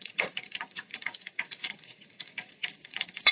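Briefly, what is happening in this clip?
Hot oil sizzling and crackling as chicken-and-potato chops deep-fry in a pan, with many irregular sharp pops over a steady hiss.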